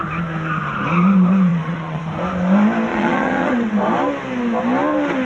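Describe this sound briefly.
Group H slalom race car engine revving hard and dropping again and again as the car weaves through the cones, with some tyre squeal.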